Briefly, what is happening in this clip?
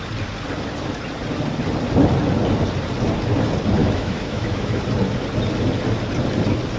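Steady rain falling on a window pane.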